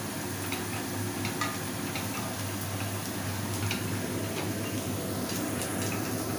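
A spatula clicks lightly and irregularly against a steel pan as chicken pieces are stirred on a gas stove, over a faint steady hiss.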